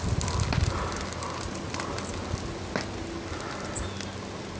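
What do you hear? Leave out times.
Outdoor ambience of scattered light crackles and clicks.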